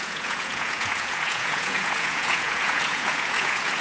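Audience applauding: dense, steady clapping from a large crowd that swells slightly in loudness.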